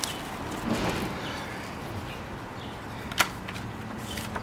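Rustling from plastic packaging wrap and paper being handled while unpacking a rollator walker. There is a soft thump about a second in and a single sharp click a little past halfway.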